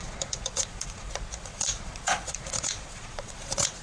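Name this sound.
knife carving reed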